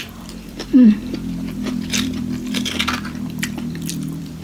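Close mouth sounds of a person eating spoonfuls of soft ripe avocado: wet chewing clicks and smacks. About a second in comes a short falling hum of the voice, and then a low, steady hummed 'mmm' while chewing.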